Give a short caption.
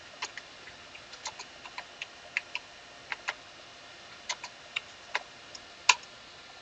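Computer keyboard keys clicking at an irregular pace as a command is typed.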